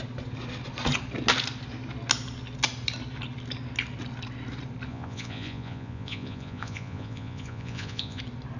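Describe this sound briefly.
Close-miked biting and chewing of crispy fried chicken wings.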